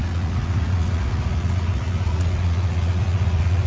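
Steady low drone of a car ferry's engine, with an even rush of wind and water, heard through an open car door.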